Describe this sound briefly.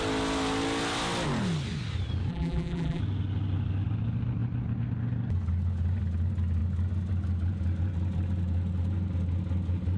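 Street-race truck's engine with a full exhaust idling.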